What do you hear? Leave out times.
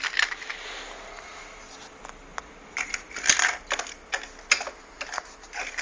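A cat batting a small mouse around a tiled floor: quick clicks, taps and scrapes of paws and claws and the mouse skittering on the tile.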